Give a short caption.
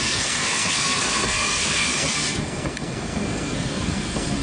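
0-6-0 saddle tank steam locomotive and its coaches rolling slowly past into the platform, wheels running on the rails with a steady clatter.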